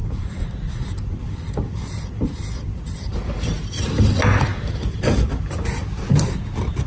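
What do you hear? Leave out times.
Bench chisel paring thin slivers off a softwood halving joint for a fine fit.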